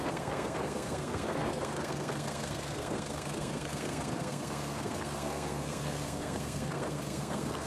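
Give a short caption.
Police rescue helicopter hovering low overhead: a steady engine and rotor hum under a loud wash of noise as the rotor downwash whips the lake surface, with wind buffeting the microphone.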